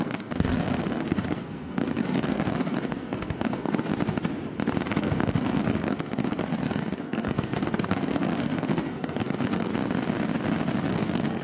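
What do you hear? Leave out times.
Dense, unbroken barrage of aerial firework shells bursting, with overlapping bangs and crackling and no pauses.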